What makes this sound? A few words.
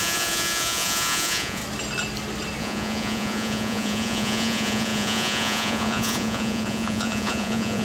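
sawmill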